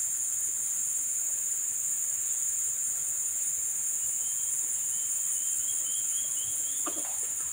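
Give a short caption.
Steady high-pitched insect drone.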